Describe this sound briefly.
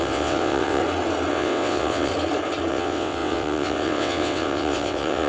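Antares 230+ rocket's first stage, its two RD-181 engines, running at full thrust just after liftoff: a loud, steady, crackling rocket noise with a deep rumble underneath.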